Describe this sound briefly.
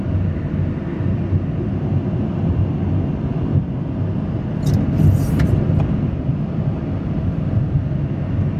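Steady low engine and tyre rumble heard inside a moving car's cabin, broken by a few brief sharp clicks or knocks.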